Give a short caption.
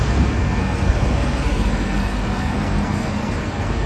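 Street traffic: vehicles passing with a low engine rumble.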